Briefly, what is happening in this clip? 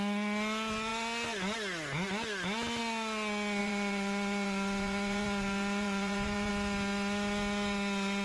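Husqvarna T540 XP Mark III two-stroke top-handle chainsaw held at high revs, cutting back-to-back rounds off a log of dry, old ash. The engine note stays high and steady, with four brief dips in pitch as one cut ends and the next begins.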